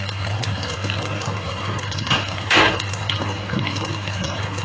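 Pieces of rohu fish frying in hot oil in a pan: a steady sizzle and crackle with scattered small pops, and one louder sharp crack about two and a half seconds in.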